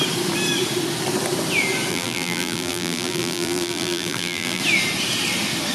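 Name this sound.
bird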